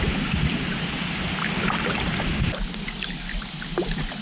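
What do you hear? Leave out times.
Paddle strokes and water trickling and dripping beside an inflatable packraft, with scattered small drips and splashes over a steady hiss and an uneven low rumble.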